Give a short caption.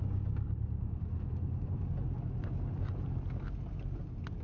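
Car driving slowly on a gravel road, heard from inside the cabin: a steady low rumble of tyres and engine with scattered light clicks.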